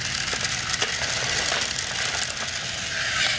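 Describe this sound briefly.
Battery-operated TrackMaster toy engines' motors and gears running on plastic track, a steady mechanical whir with rapid small clicks as they labour up the inclined section.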